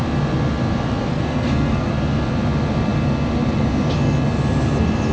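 Steady cabin drone of an Airbus A320-200 in cruise: a low, even rumble of jet engines and airflow heard from inside the passenger cabin.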